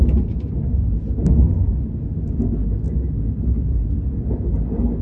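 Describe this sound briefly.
KTX high-speed train running on the track, heard from inside the passenger cabin.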